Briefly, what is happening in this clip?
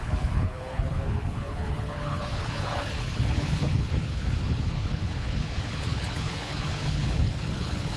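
Short 360's twin Pratt & Whitney Canada PT6A turboprops and propellers running at power for takeoff.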